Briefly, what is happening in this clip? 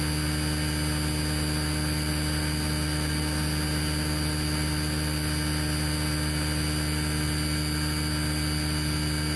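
Steady electrical mains hum: a low buzz with many evenly spaced overtones, unchanging in level.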